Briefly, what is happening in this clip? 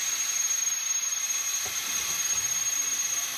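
Compressed air hissing steadily through a VP4 pneumatic pump rig, with a thin high whine.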